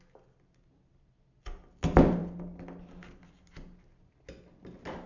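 A hand-held hole punch pressed through a folded double layer of cardboard: a small click about one and a half seconds in, then a loud crunching pop as it breaks through, followed by softer crunching of cardboard being handled near the end.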